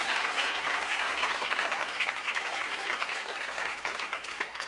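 Audience applauding, a steady patter of many hands clapping that fades away near the end.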